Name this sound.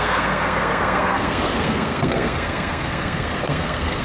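road traffic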